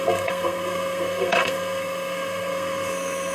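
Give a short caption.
A faint steady electrical hum held at one pitch.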